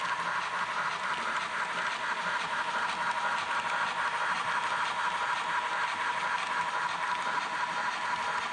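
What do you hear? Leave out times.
Train sound running on: a steady hiss and a high whine with a fast, even clatter.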